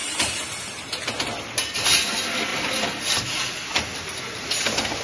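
Automatic fixed-knot field fence making machine running: a steady mechanical clatter, with irregular metallic clicks and knocks from its knotting heads and feed.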